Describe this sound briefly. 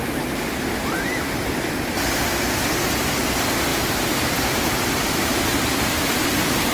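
Floodwater pouring over a dam spillway and crashing down over rocks.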